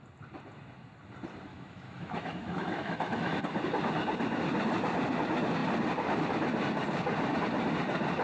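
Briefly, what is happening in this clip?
A KRL electric commuter train passing close by, its wheels running on the rails.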